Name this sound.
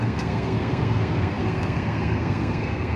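traffic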